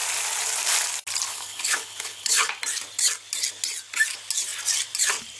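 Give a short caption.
Spiced sauce boiling in a wok with a steady hissing bubble.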